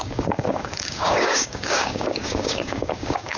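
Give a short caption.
Close-miked mouth sounds of someone biting and chewing a matcha crepe cake.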